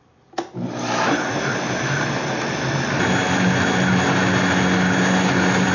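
Vitamix 5200 blender switched on with a click under half a second in, its motor spinning up and then running steadily as it purees hot acorn squash soup. It gets louder, with a higher whine, about halfway through.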